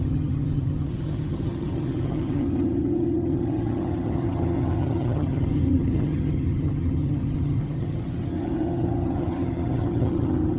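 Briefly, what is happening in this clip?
Dirt bike engine running under way, its pitch rising as the throttle opens and dropping back again several times.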